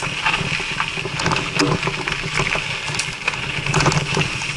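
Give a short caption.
Mountain bike ridden fast down dirt singletrack, heard from a camera mounted on the bike or rider: wind buffeting the microphone, tyre noise on the dirt, and frequent clicks and rattles from the bike as it goes over bumps and roots.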